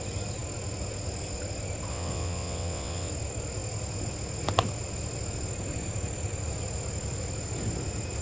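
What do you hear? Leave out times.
Steady high-pitched insect chorus droning throughout.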